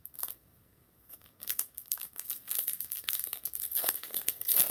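Foil Pokémon booster pack being crinkled and torn open by hand. Dense crackling starts about one and a half seconds in and is loudest near the end.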